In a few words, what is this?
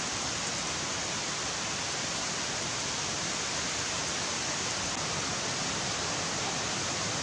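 rain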